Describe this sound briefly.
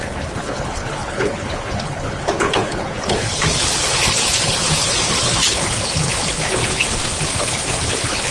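Clinks and taps of cooking utensils at a food stall.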